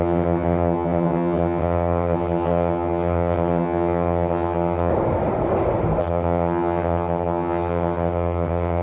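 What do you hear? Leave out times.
Interior of a London Underground 1972-stock tube train running at speed through a tunnel.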